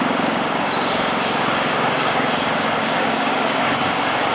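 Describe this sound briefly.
Steady low hum of approaching JR Freight EF64 electric locomotives.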